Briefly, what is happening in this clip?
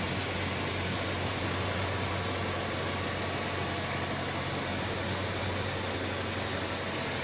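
Sawmill bandsaw running and ripping a large mahogany log into a board: a steady loud mix of low motor hum and a high, hissing whine from the blade in the cut.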